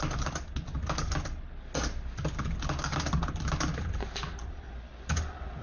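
Typing on a computer keyboard: a quick, uneven run of keystrokes for about five seconds, then a brief pause and a few more keystrokes near the end.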